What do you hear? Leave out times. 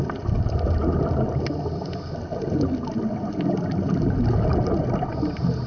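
Underwater recording of scuba divers' exhaled regulator bubbles gurgling.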